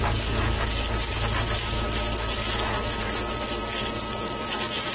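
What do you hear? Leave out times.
Serrated bread knife sawing through a bagel on a wooden cutting board: faint, scratchy rasping strokes.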